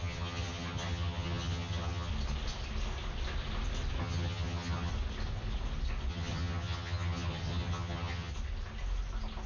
refrath, lustheide, garagenabfluss bei regen
garagenabfluss und dach bei starkem regen
soundmap nrw - social ambiences - sound in public spaces - in & outdoor nearfield recordings